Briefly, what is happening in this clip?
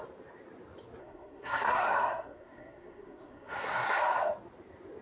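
A woman breathing with exertion during a strength exercise.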